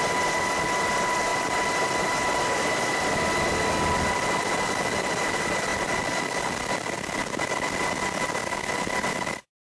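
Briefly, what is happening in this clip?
Coast Guard MH-60 Jayhawk helicopter in flight.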